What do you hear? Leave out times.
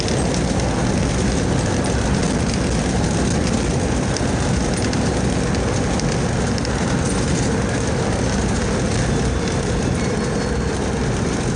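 Steady road and engine noise heard from inside the cabin of a vehicle driving along a paved highway, an even low rumble and hiss with no change.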